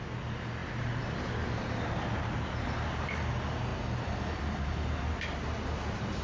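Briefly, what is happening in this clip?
Lawn mower engine running steadily, a low drone, with a couple of faint small clicks.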